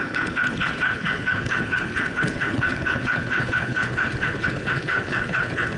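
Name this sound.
model train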